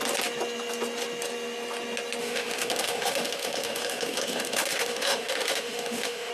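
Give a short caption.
Small metal fittings and a screwdriver clicking and clinking against a chrome bicycle handlebar as clamps are fitted and tightened by hand: quick, irregular clicks in clusters, over a faint steady hum.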